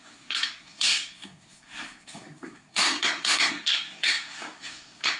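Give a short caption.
Torque wrench ratcheting and clicking on main bearing cap bolts being brought up to their final torque.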